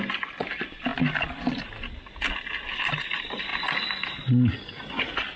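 Live crabs and a hand rummaging in a plastic bucket: scattered sharp clicks, knocks and scrapes of shell on plastic. A short murmur of voice comes a little past four seconds in.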